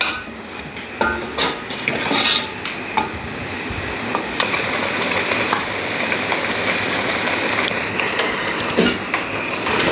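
Steel ladle stirring and scraping a ground onion-tomato-coconut masala in an aluminium pot, clicking and knocking against the pot's sides and bottom. From about three and a half seconds in, a steady sizzle builds as the masala fries in oil.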